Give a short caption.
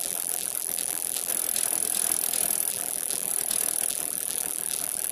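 Bicycle freewheel hub clicking in a fast, even ratchet as the wheel coasts, starting suddenly and running steadily.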